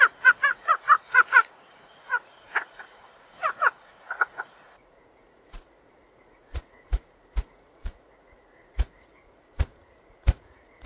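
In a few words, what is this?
ruffed grouse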